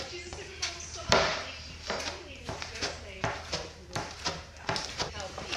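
Lump of clay being wedged by hand on a board on the floor: irregular dull thuds as it is pushed and slapped down, the loudest about a second in.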